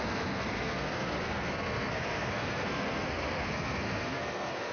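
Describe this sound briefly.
Muddy floodwater pouring over a waterfall in a steady rush.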